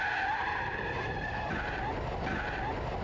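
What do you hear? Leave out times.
Car tyres squealing in a long skid, a wavering screech.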